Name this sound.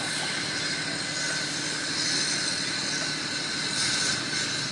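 insects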